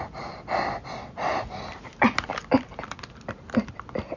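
A few soft breaths, then from about halfway a run of light, quick plastic clicks, three or four a second, from the buttons of a Nintendo Switch Joy-Con being pressed during play.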